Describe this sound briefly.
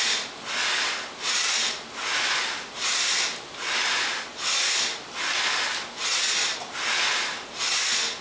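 Rhythmic breathing during repeated deep squats.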